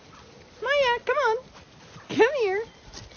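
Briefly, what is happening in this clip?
Zwartbles sheep bleating.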